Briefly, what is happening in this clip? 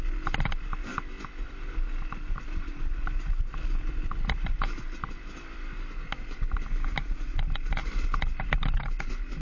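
Yamaha YZ250 two-stroke dirt bike engine running on a rough trail, its note wavering with the throttle, with frequent knocks and clatter from the bike jolting over the rough ground.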